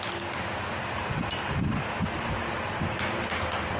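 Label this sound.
handling noise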